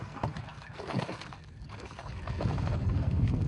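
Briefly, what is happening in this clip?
Shallow water splashing and sloshing as a hooked fish is drawn in through the shallows.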